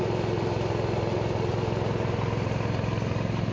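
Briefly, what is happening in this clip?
Rice milling machine running steadily under load, driven by a small engine, while it mills paddy into white rice. A constant drone with no change in speed.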